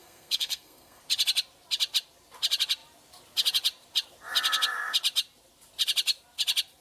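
Javan mynas calling: short bursts of rapid, high clicking chatter, about one a second, and a longer, harsher call about four and a half seconds in.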